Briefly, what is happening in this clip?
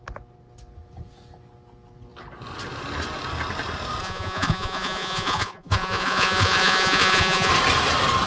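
Lionel Trains n' Truckin' toy train running, its small electric motor whirring with a rattle of wheels on the track. The sound comes in several stretches broken by sudden breaks of near silence.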